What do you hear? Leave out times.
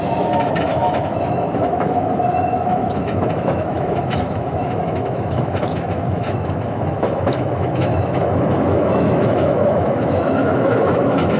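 Small park railroad train rolling along the track, a steady rumble with wheels clicking over rail joints.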